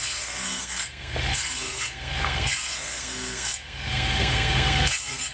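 Table saw running, its circular blade ripping a wooden board in several passes: the cutting noise rises and breaks off a few times over a steady motor hum.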